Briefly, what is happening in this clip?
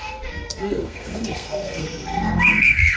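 Background chatter of several voices, children's among them.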